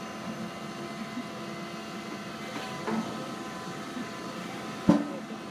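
Excavator running steadily, its engine and hydraulics giving a steady hum of several tones. A few light knocks come while the bucket works at the top of a steel drum, and one sharp knock, the loudest sound, comes about two-thirds of the way through.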